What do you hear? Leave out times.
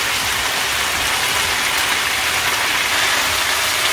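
Thin-sliced pork belly and sliced garlic sizzling steadily in a hot stone-coated frying pan.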